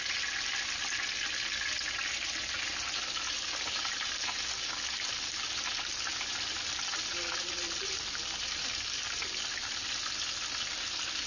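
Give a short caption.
Battered turkey pieces deep-frying in hot oil in a cast-iron skillet: a steady sizzle.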